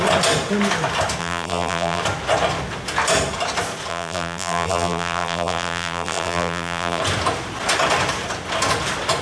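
Scattered sharp metal clicks and clinks, one or two a second, as bumper bolts are started by hand into the chrome rear bumper's mounting brackets.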